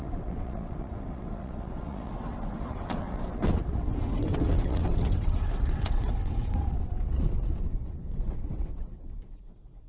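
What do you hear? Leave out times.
Car cabin road and engine noise heard through a dashcam.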